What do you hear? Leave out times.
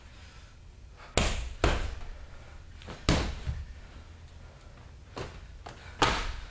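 Punches and kicks landing on a hanging heavy punching bag.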